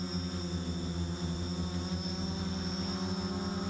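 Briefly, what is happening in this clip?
FPV multirotor's electric motors and propellers, heard through its onboard camera: a loud, steady buzz with a thin high whine.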